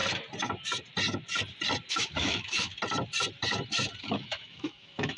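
Block of ice scraped back and forth over a hand ice-shaving blade set in a wooden board, shaving ice. The scraping strokes come rapidly, about four a second, and thin out near the end.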